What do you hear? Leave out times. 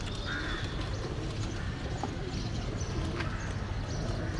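A large flock of feral pigeons feeding on the ground, cooing, with scattered wing flaps as birds lift off and land.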